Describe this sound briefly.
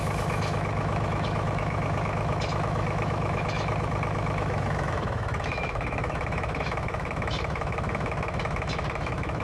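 Steady excavator engine running sound.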